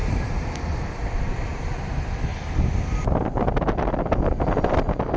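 Heavy diesel engine rumbling as a loaded dump truck pulls away. A little over halfway through it cuts to a Hitachi Zaxis 670H excavator's bucket scraping and crunching into broken rock, a dense clatter of stone over the excavator's diesel engine.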